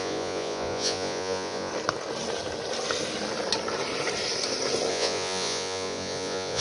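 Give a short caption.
Chicken and pork sizzling in a cast-iron potjie pot while a metal spoon stirs through it, with several sharp clicks and knocks scattered through.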